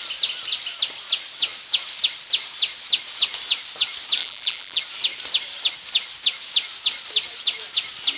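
A bird calling with rapid, evenly repeated high chirps, about three to four a second, each a short downward sweep, without a break.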